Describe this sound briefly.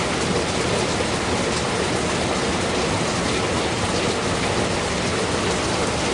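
Steady rain shower falling on trees and leaf-covered ground, an even hiss of raindrops that holds unchanged throughout.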